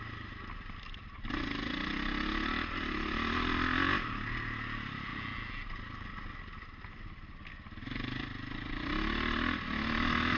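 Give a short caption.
Dirt bike engine being ridden hard, revving up and falling back over and over.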